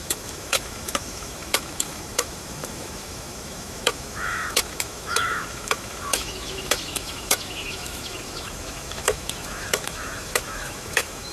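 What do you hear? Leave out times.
A curved machete blade chopping into a green tender coconut, hacking away the husk to open it.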